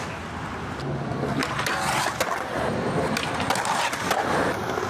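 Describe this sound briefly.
Skateboard wheels rolling on concrete, broken by many sharp clacks of tail pops and board landings.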